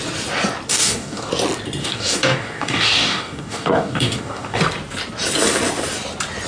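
Several people slurping and chewing ramen noodles, with chopsticks and a fork clinking against plates and a bowl in irregular, scattered strokes.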